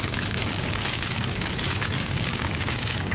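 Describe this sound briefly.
Fire crackling with a steady hiss, over a faint low hum.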